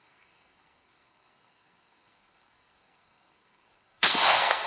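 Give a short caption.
A single shot from a Ruger M77 Gunsite Scout bolt-action rifle in .308 with 180-grain rounds.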